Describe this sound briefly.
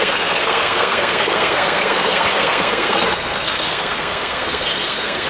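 Shallow stream running over stones, fading in from silence, with small birds chirping now and then above the water.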